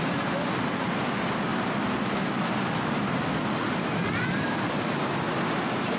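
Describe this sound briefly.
Steady wash of road traffic noise from a busy city junction, even throughout.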